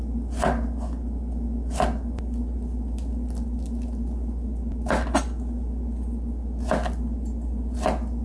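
Kitchen knife cutting dried jujubes on a plastic cutting board: six sharp, separate knocks of the blade reaching the board, one to three seconds apart, over a faint steady low hum.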